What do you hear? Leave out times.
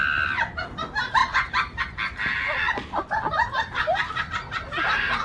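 Chickens squawking and clucking in agitated alarm, with a string of short clucks broken by three longer, harsher squawks.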